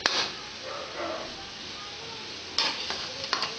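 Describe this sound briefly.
Chicken pieces sizzling in a steel wok as a metal spatula stirs and scrapes them, clattering against the pan in runs of quick strokes over a steady frying hiss.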